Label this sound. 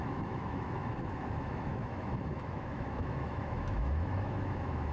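car interior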